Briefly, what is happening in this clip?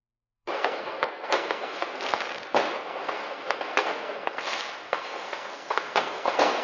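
Many fireworks and firecrackers going off at once.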